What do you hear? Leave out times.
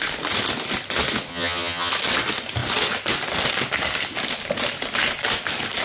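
Shipping packaging being torn open by hand, crinkling and rustling continuously with irregular sharp crackles.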